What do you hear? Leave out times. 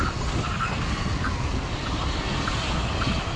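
Wind buffeting the microphone of a moving rider, over the faint whine of a Sur-Ron electric dirt bike's motor that slowly rises and falls in pitch with speed.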